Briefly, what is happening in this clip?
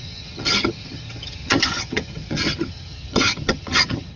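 Hand ratchet clicking in short, irregular bursts as the window regulator bolts are backed out, with metal parts rattling inside the car door.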